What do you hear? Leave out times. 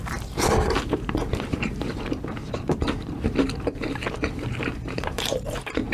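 A person chewing a cheeseburger with mouth open close to the microphone: dense, wet smacking and clicking mouth sounds.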